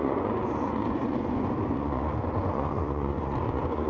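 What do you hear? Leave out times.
Avro Vulcan XH558's four Olympus turbojets making a loud, steady jet noise at high power.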